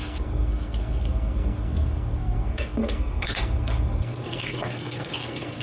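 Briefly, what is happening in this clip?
Tap water running into a plastic colander of jamun fruit as they are rinsed by hand.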